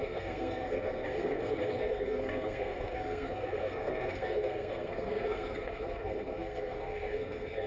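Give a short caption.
Muffled underwater sound through a camera housing: steady bubbling and hiss of divers' exhaled air rising from their helmets.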